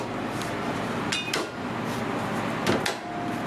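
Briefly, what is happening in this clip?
Kitchen prep clatter: scattered clinks and knocks of a knife on a wooden cutting board and potato wedges being handled in stainless steel bowls and pans, over a steady low hum.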